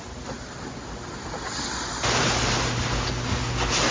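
Clothing rustling as a white faux fur coat is handled and put on, faint at first and louder from about two seconds in.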